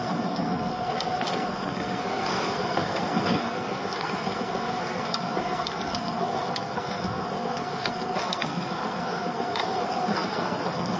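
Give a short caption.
Small open boat drifting at sea, with water lapping at the hull, a steady hum underneath and scattered light knocks.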